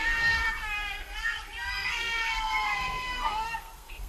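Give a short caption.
Several distant high-pitched voices of softball players calling out and cheering across the field, overlapping throughout.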